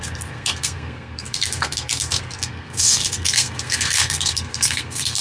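Foil wrapper of a trading-card pack crinkling and being torn open by hand, with a run of small clicks and rustles from handling the packs and a louder tearing rasp about two and a half seconds in.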